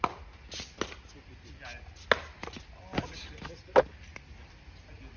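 A pickleball rally: paddles striking a plastic pickleball with about six sharp, irregularly spaced pocks, the loudest about three and a half seconds in.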